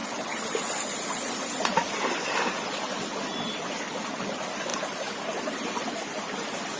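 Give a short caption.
Shallow river water flowing and trickling over sand, steady throughout.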